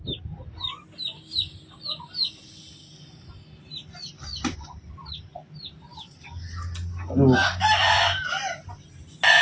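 A rooster crows once, about seven seconds in, over a run of short, high peeps repeating a couple of times a second. A brief noisy burst follows about two seconds later.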